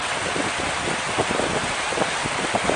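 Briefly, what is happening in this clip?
Rows of small fountain jets bubbling and splashing into a shallow pool, a steady rain-like patter of water with scattered brief splashes.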